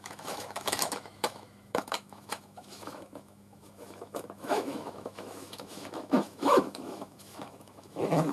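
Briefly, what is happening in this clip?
Art supplies being rummaged through and handled.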